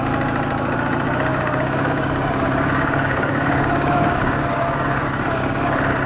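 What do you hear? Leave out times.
Ural motorcycle's opposed-twin (boxer) engine running steadily.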